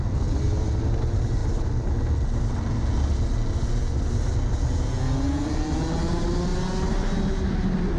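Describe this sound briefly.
Rotax Max Senior 125cc two-stroke kart engine running at racing speed, heard onboard with heavy wind rumble on the microphone.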